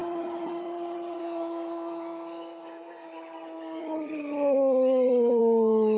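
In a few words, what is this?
commentator voice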